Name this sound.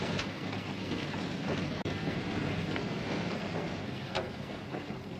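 truck engine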